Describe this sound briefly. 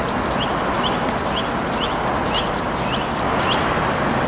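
Small birds chirping over and over, short high notes, some in quick little runs, above a steady background rumble.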